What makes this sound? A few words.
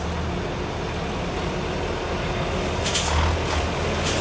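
truck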